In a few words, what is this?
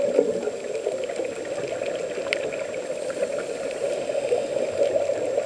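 scuba bubbles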